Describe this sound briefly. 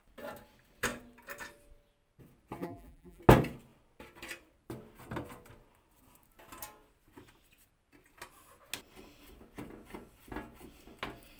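Hand screwdriver turning screws out of an old metal post box, with scattered clicks, metal clinks and knocks as the screws and parts are handled.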